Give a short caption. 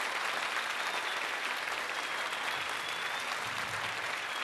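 Audience applauding steadily, with a few brief high tones riding over the clapping.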